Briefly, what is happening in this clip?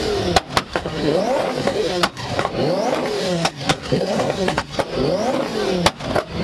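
A performance car engine revved hard over and over.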